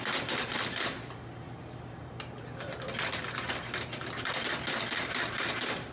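A fork stirring eggs fast in a nonstick omelette pan makes rapid clicking and scraping, several strokes a second. It lasts about a second, pauses, then runs again for about three seconds.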